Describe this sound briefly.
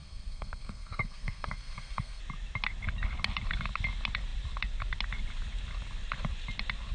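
Wind rumbling on the camera's microphone.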